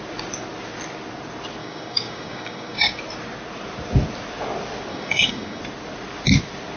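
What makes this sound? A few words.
clicks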